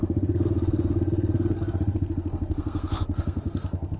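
Suzuki DR200's single-cylinder four-stroke engine running at low speed with a rapid, even beat. The beat eases a little about halfway through as the bike slows to idle.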